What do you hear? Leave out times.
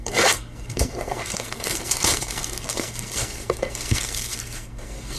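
Plastic shrink-wrap being torn and crumpled off sealed trading-card boxes by hand, in irregular rips and crinkles.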